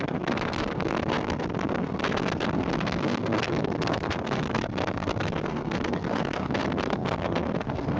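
Jeep CJ7 driving at speed, heard through a microphone mounted on the outside of the body: a loud, steady rush of wind buffeting the microphone over the noise of the engine and tyres.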